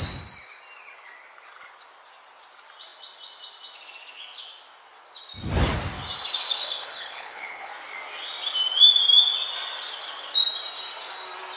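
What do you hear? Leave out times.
Several songbirds chirping and trilling over a steady background hiss.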